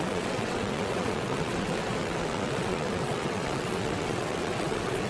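Steady rush of fast-flowing floodwater in a swollen creek, an even, unbroken noise.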